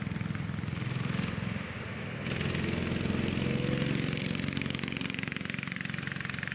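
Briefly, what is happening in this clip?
Rental go-kart engines running as karts lap the track, the engine note swelling and fading as they pass and change throttle.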